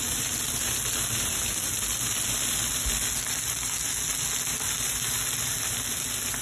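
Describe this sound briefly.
Steaks and chicken sizzling on a Blackstone flat-top gas griddle.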